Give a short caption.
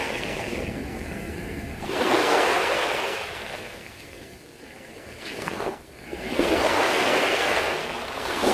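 Small waves washing up on a sandy beach, each wash swelling and fading.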